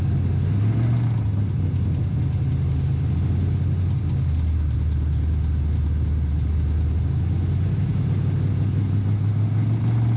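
Small-block Chevy 350 V8 running with a knock from a spun number 3 rod bearing. The engine speeds up slightly about half a second in and again near the end.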